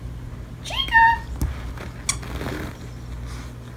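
A dog's squeaky plush toy gives one short high squeak about half a second in, rising and then holding. A couple of light clicks and a soft rustle follow as the dog works the toy on the carpet.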